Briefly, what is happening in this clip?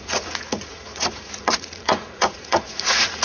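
Fixed-blade knife cutting into a wooden pole: irregular sharp clicks and taps of the blade biting the wood.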